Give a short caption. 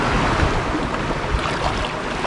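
Sea waves washing and splashing, with wind buffeting the microphone.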